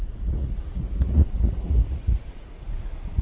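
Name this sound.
wind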